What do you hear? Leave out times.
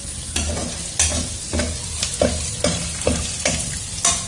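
Metal spatula stirring and scraping diced carrot, beans and capsicum in a metal pan.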